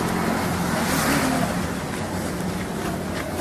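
Road traffic: a steady engine hum from vehicles on the road.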